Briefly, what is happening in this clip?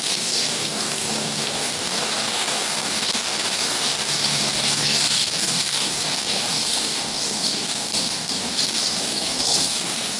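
Water from a garden hose spraying and splattering onto a bison's thick, wet coat: a steady hiss of spray.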